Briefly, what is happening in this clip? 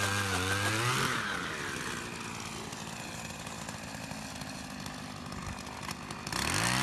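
Small two-stroke engine of a gas-powered ice auger boring through lake ice at full throttle.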